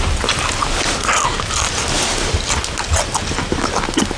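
A person chewing crispy charcoal-grilled chicken skin: irregular crisp crunches, one louder crunch about four seconds in.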